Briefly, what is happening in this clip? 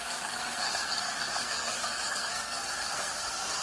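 LEGO flywheel-powered train rolling around plastic LEGO track: a steady whirring hum from the spinning flywheel and running wheels, with a few faint clicks.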